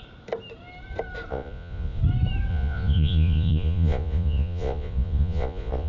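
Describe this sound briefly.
Birds calling outdoors with a few sharp knocks of cooking utensils on wood.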